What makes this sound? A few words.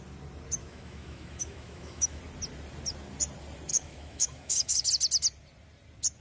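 sunbird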